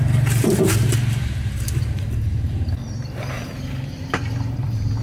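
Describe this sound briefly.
Firewood logs being placed by hand into a rusty steel wood-burning stove, knocking and scraping against the metal.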